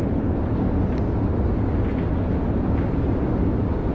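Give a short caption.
Long metro escalator running: a steady low mechanical rumble heard while riding it, with a few faint ticks.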